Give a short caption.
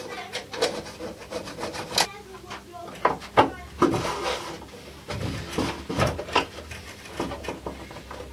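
Workbench handling sounds: scattered light clicks and knocks of a hand tool and model parts.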